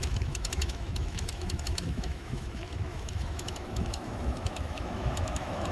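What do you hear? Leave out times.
Wind buffeting the microphone and tyre rumble from an electric bike riding on pavement.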